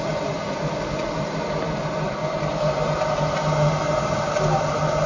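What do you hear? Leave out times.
Rotondi garment press running: a steady mechanical hum with a low drone and a higher steady tone.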